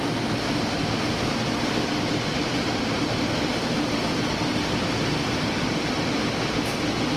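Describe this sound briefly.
Thermwood five-axis CNC router spindle running and cutting a wooden pattern: a loud, steady whir with an even hum that does not change in pitch.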